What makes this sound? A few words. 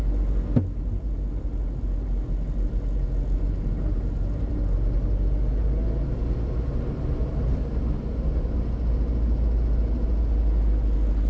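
road noise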